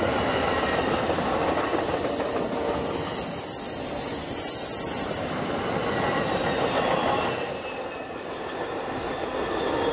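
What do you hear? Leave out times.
Amtrak passenger train passing close by.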